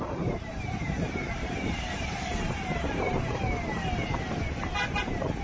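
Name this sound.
siren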